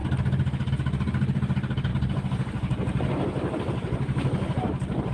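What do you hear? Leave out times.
Outrigger boat's engine running steadily under way.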